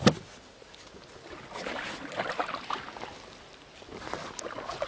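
Canoe paddle strokes in calm water: the blade dipping and water splashing and dripping off it, in two spells, with one sharp knock just after the start.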